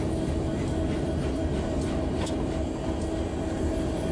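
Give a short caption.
Freight cars of a manifest train rolling past: a steady rumble of steel wheels on rail, with scattered sharp clicks and a steady ringing tone held throughout.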